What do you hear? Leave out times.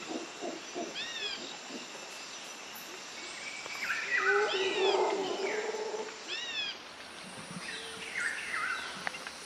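Birds calling repeatedly with short, arched chirps.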